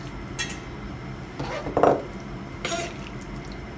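Hand-chopped raw pork and chicken being scooped off a cutting board into a stainless steel bowl: a few soft, wet handling sounds over a low room hum, the clearest about halfway through.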